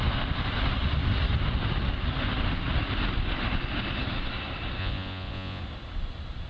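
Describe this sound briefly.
Kintetsu 5820 series electric train running past on the tracks.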